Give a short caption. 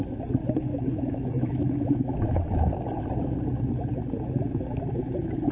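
Underwater bubbling and gurgling around a diving welder, a dense rushing noise.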